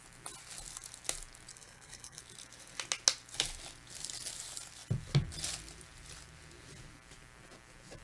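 Plastic shrink wrap being torn and peeled off a cardboard box, in scattered crinkling bursts, with two soft thumps about five seconds in as the box is handled.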